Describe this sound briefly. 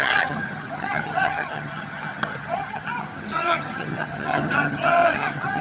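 Players' voices shouting and calling out across a soccer pitch, short scattered calls heard from a distance over faint open-air background noise.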